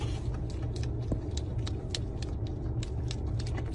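Steady low road rumble inside a moving car's cabin, with a quick run of small, sharp clicks over it.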